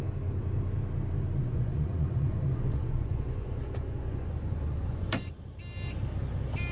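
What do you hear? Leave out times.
Old Freightliner truck's diesel engine idling steadily, heard from inside the cab.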